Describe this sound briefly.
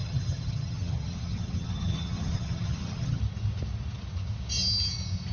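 Freight cars rolling past on the rails: a steady low rumble of wheels on track.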